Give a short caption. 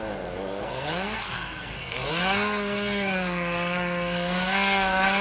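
Two-stroke chainsaw cutting down into thick ice, its engine note rising and falling as the throttle is worked and the bar loads in the cut.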